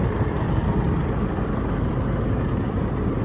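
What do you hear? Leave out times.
Self-propelled corn harvester's diesel engine starting up.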